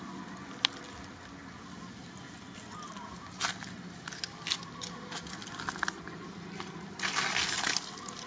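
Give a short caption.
Dry fallen leaves crackling and rustling on the ground as macaques shift and walk over them.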